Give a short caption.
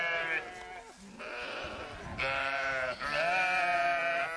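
Sheep bleating over and over, several animals calling over one another.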